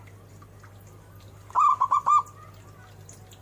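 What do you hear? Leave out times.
Local Indonesian zebra dove (perkutut) singing: six phrases of rapid staccato coos, the first the longest at about seven notes.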